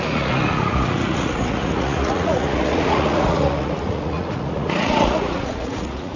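Busy street ambience: a steady hum of motorbike and car traffic with people talking in the background, and a brief burst of noise a little after halfway.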